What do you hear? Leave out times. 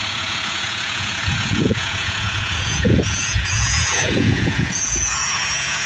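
International DT466 7.6-litre turbo-diesel six-cylinder truck engine idling steadily, with a continuous hiss over a low rumble.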